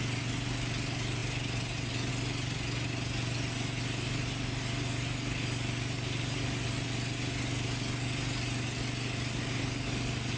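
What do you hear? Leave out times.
Small boat's engine running steadily while under way, an unbroken low hum with an even hiss over it.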